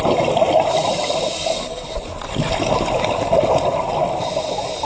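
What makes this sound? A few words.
scuba bubbles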